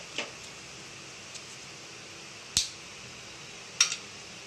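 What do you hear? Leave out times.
A handful of sharp, separate clicks and light knocks as whole spices (cinnamon sticks, cardamom, cloves) and their small bowl are handled over an aluminium pressure cooker.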